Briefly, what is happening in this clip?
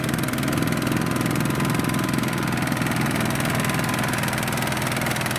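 Single-cylinder diesel engine of a Kubota two-wheel walking tractor running steadily under load as it hauls a trailer of rice sacks through deep paddy mud.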